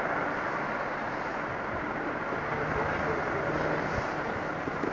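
Steady rushing engine noise of a distant jet aircraft flying past an airfield, with no change in pitch.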